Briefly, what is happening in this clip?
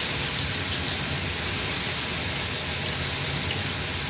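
Water from a handheld shower head spraying onto a crumpled black plastic bag.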